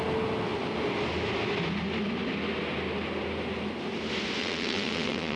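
Steady drone of a moving road vehicle, with a constant low hum and a faint wavering tone over a rushing noise. A brief hiss rises and falls about four seconds in.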